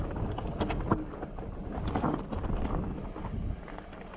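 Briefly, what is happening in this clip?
Polygon Siskiu T8 mountain bike coasting fast downhill over loose, rocky trail: tyres crunching on gravel under a constant rumble, with many irregular sharp knocks as the wheels hit rocks and the bike rattles.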